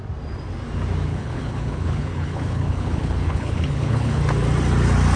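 A motor vehicle approaching and passing close, its engine and tyre noise growing steadily louder toward the end.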